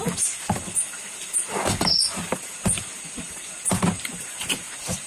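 Plastic bottle being flipped and landing on the floor, a string of short knocks and thuds at uneven spacing.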